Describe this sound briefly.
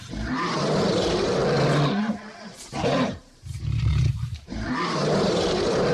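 Lions roaring and snarling in a run of long, harsh calls with short breaks between them.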